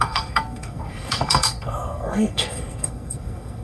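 Irregular sharp clicks and light rattles of plastic cable connectors and wiring being handled inside an open computer tower.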